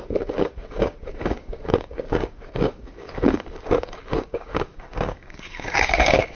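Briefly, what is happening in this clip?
Hard ice being bitten and chewed, a rapid run of crunches throughout.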